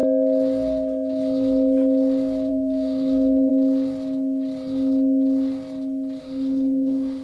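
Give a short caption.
The large bronze De Poli church bell, cast in 2002, is still swinging after its ringing has stopped, with no clapper strikes. Its lingering hum slowly fades, swelling and dipping with each swing.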